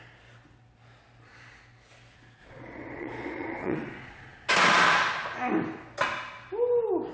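Straining breaths and grunts from a lifter at the end of a set of close-grip barbell bench presses, then the loaded barbell racked onto the steel hooks of a power rack about four and a half seconds in: a loud metal clang that rings briefly, followed by a smaller clank and a short vocal exhale.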